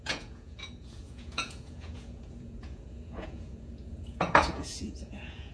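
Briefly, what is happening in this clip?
Glass knocking and clinking in scattered single strikes as whole pimento (allspice) seeds are crushed by hand in a small glass dish.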